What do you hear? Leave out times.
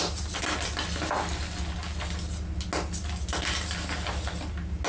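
Gym chalk being crushed and crumbled by hand.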